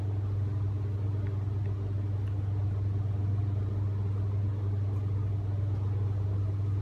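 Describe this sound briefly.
Steady low hum of rooftop HVAC equipment running, constant in pitch and level.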